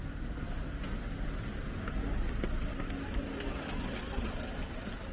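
A low, unsteady rumble of wind buffeting the microphone on an exposed hilltop, with a few faint clicks and distant voices.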